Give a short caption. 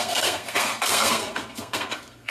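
Pots and utensils clattering and knocking against each other and the counter, in a string of separate knocks and scrapes.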